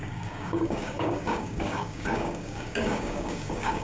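Wooden spatula scraping and stirring horse gram powder, onions and tomato in a nonstick pan, about two strokes a second starting about a second in, over a sizzle from the hot pan.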